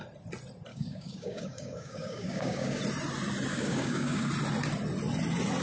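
A car driving along the adjacent street, its tyre and engine noise growing steadily louder from about two seconds in as it approaches.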